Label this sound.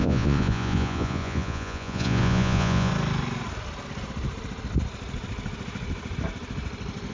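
scooter engine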